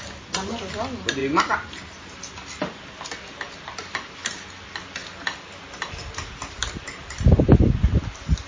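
Chopsticks and spoons clicking against porcelain bowls and plates as people eat, with a brief spoken phrase near the start. Near the end comes a cluster of loud, low thumps.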